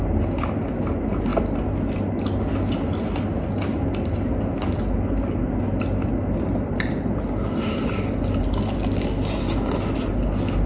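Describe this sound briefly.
Close-up biting and chewing of fried chicken, many small wet clicks and squishes of the mouth working, with the meat being torn apart by hand, over a steady low background hum.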